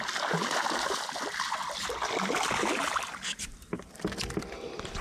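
A hooked speckled trout splashing and thrashing at the water surface as it is reeled in to the side of the boat, loudest about two seconds in. A few sharp clicks follow near the end.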